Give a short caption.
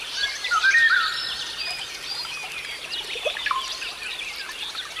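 Rainforest ambience fading in from silence: a dense, steady chorus of chirping birds and other forest creatures.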